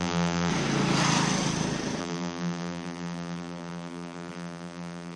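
A motorcycle passing close by, loudest about a second in, then fading away, over a steady low engine hum.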